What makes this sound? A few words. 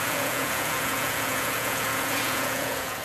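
car engine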